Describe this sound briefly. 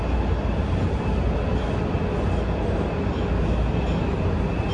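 Breda 3000-series Metrorail car running between stations, heard from inside the car: a steady loud rumble of wheels on the rails and running gear, with a faint thin high tone above it.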